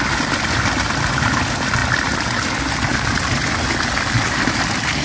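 Muddy floodwater rushing steadily into a mesh net held open by a bamboo frame, a constant, even splashing flow.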